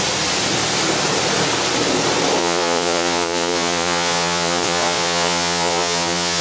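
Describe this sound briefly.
High-pressure water spray from a pressure washer wand hissing steadily and without a break, with a faint low hum underneath.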